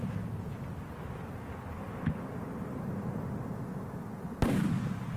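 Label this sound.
fireworks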